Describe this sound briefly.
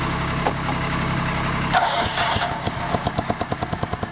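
John Deere AMT 600 utility vehicle's engine running.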